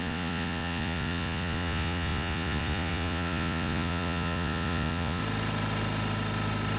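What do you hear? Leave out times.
BMW R1200ST motorcycle's boxer twin engine running under way.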